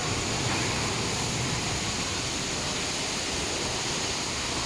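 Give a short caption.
Typhoon wind and rain.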